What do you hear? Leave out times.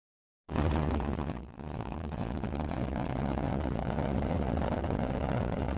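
Rocket launch noise.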